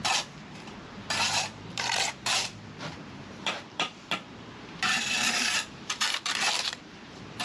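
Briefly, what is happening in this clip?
Steel brick trowels working mortar on a brick wall: repeated metallic scrapes and clinks of the blade on mortar and brick.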